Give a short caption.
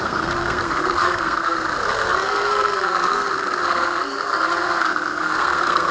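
Brushless motors of a 250-size FPV racing quadcopter (Cobra 2206 2100KV on SN20A ESCs running BLHeli 14.1 with Damped Light) whining under the propellers. The whine is made of several close tones that rise, fall and weave around each other as the throttle changes.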